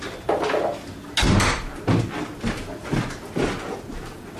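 A front door shutting with a sharp thud about one and a half seconds in, followed by several lighter knocks and steps.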